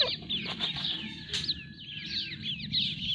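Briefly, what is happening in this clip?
Grey francolin (Dakhni teetar) chicks peeping: a rapid run of high, downward-slurred peeps from several chicks at once.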